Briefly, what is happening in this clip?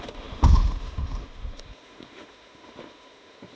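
Footsteps on a loose rocky trail, with scattered small crunches on stone.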